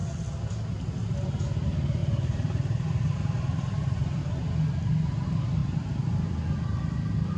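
Steady low rumble of outdoor background noise, with faint indistinct higher sounds over it.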